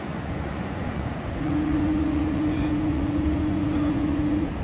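A tour boat's horn sounding one long steady low note for about three seconds, starting about one and a half seconds in, over the steady rush of the waterfall and wind on the microphone.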